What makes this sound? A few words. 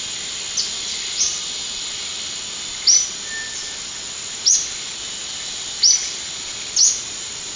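birds and insects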